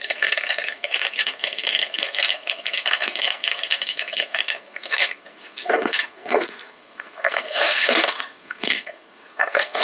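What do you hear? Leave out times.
Dense, light clicking and scraping of small bolts and screws being fitted by hand into 3D-printed plastic cable guides on a blast gate.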